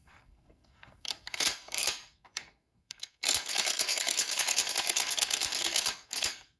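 Remington Model 17 20-gauge pump-action shotgun being worked by hand, its slide and action clacking back and forth. A few single clacks open, a dense run of rapid clicking fills the middle for about three seconds, and more single clacks follow. The action is freshly cleaned and well oiled and cycles smoothly.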